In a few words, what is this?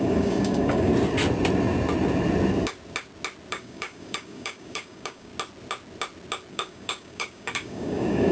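hammer strikes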